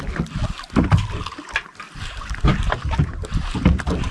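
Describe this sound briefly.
Sea water slapping against a small boat's hull, over a low wind rumble on the microphone, with irregular sharp knocks.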